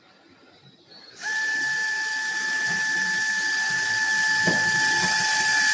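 Surgical power driver starting up about a second in and running with a steady high whine as it drives a screw into bone.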